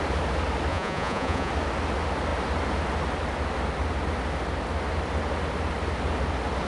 蛤板灣, Hsiao Liouciou Island - At the beach
Sound of the waves, At the beach
Zoom H2n MS +XY